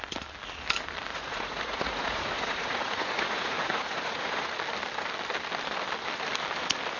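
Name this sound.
rain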